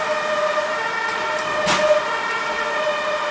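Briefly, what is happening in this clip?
Distant siren sounding a steady tone over the rushing noise of the storm wind.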